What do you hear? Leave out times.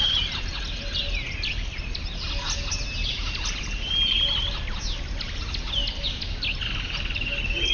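Birds calling and chirping continuously in many short whistled notes.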